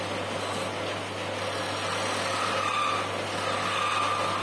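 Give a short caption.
Wood lathe running with a steady motor hum while a hand-held turning tool cuts a small spinning wooden spindle, the scraping cut swelling in several short passes.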